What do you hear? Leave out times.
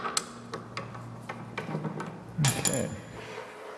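Sharp metallic clinks and rattles of a twist drill being fitted into a drill press chuck and the chuck twisted tight by hand.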